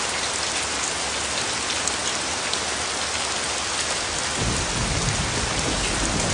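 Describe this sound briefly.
Steady heavy rain pouring down in a dense hiss.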